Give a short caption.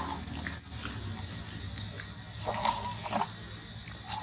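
Dry fallen leaves crackling and crunching in irregular bursts as macaques shift and move on the leaf litter, with a few short high chirps now and then.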